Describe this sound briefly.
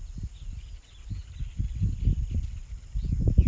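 Natural outdoor ambience: a steady high-pitched insect drone with scattered bird chirps, over an uneven low rumble that swells and fades.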